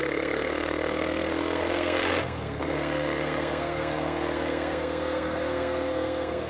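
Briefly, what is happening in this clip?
Honda CBR sport motorcycle engine heard from on board while riding.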